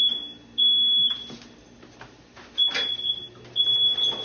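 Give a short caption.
Smoke alarm beeping in the three-beep pattern.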